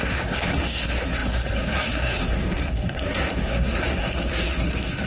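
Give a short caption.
Chewing a sandwich, with small scattered mouth clicks, over a steady low hum in a car cabin.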